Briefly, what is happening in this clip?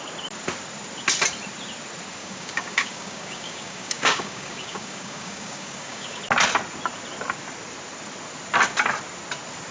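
Sharp, irregular knocks of bamboo poles being handled and set down on a floor of bamboo poles, over a steady high insect drone.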